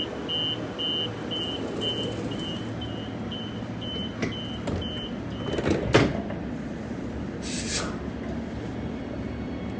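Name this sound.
train door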